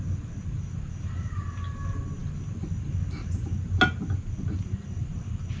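Red fox eating from a bowl, its chewing and crunching near the microphone, with one sharp crunch about three and a half seconds in. Behind it runs a steady high insect drone.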